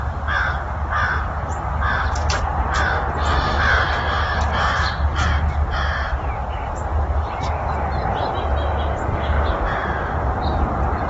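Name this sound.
crow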